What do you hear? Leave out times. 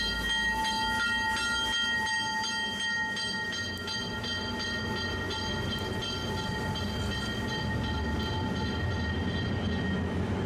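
A train passing close by: a low rumble with several steady high tones over rapid, evenly spaced wheel clicks.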